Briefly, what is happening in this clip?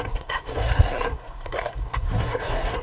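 Chainsaw chain being sharpened, with repeated short scraping strokes at an uneven pace. The chain has been dulled by cutting into sand.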